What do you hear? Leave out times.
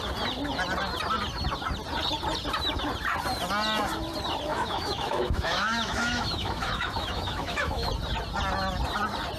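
Flock of chickens clucking steadily while feeding, many short overlapping calls, with a few louder calls standing out now and then.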